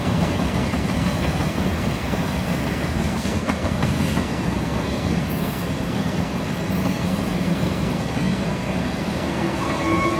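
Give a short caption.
Freight train cars (tank cars, hoppers and gondolas) rolling past on a curve, with the steady rumble and clatter of wheels on rail.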